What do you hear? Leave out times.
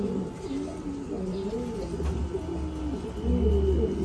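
Several domestic pigeons cooing, their calls overlapping continuously.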